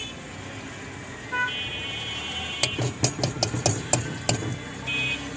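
Street traffic with vehicle horns honking several times. A run of sharp clicks begins about halfway through.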